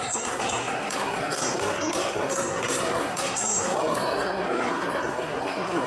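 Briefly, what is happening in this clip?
Table tennis balls clicking and pinging off bats and tables at an irregular rapid pace, from several rallies at once, over a constant murmur of voices.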